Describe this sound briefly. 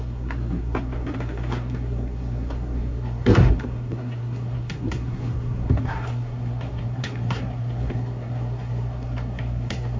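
Steady low hum.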